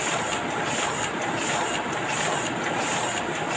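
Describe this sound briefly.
Heidelberg two-colour sheetfed offset press running: a steady mechanical clatter of rollers and sheet handling.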